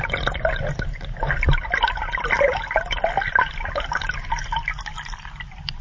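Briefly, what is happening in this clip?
Water sloshing and gurgling around a camera held just under the surface from a moving canoe, with a couple of sharp knocks.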